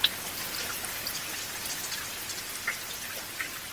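A steady soft hiss with a few light ticks scattered through it.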